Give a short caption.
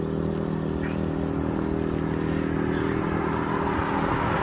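Road traffic on a main road: a steady low engine hum.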